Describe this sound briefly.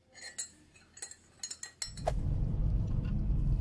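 A metal spoon stirring in a glass mug, clinking sharply against the glass several times.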